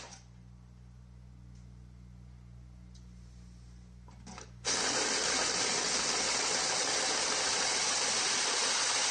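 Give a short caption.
Handheld cordless power tool running with a steady rushing whir in two runs.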